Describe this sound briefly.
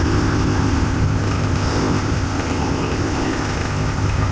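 Small engine of an off-road vehicle running continuously while being ridden, its engine speed rising and falling a little.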